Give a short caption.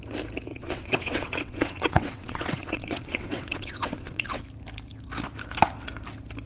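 Close-miked eating of crunchy nachos.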